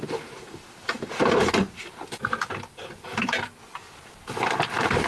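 Items being lifted out of a van's under-seat storage compartment: a towel rustling and spare parts and tools knocking and scraping, in three short bursts of handling noise.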